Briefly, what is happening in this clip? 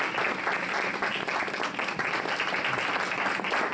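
A round of applause from a roomful of people, many hands clapping at once in a dense, steady patter that begins suddenly and holds throughout.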